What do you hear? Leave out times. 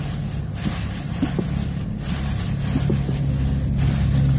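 Pennywort and pork-rind salad being mixed and squeezed by hand in a bowl, with irregular small clicks, crinkles and squelches.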